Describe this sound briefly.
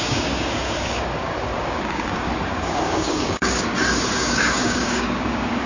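Aerosol spray cleaner hissing into the openings of a car fuel tank.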